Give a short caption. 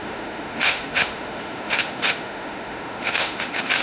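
QiYi Warrior W 3x3 speed cube being turned by hand: its plastic layers click with each turn.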